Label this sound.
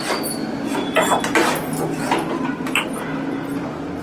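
spatula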